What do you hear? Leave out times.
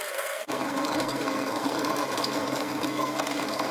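Electric countertop blender running steadily as it blends a smoothie.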